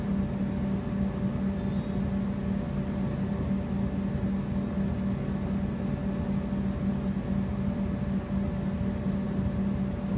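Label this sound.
bus engine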